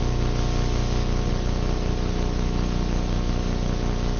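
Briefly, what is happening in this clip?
Steady hiss with a low electrical hum made of several steady tones, and no other sound. This is the noise floor of a soundtrack copied over several generations of VHS tape.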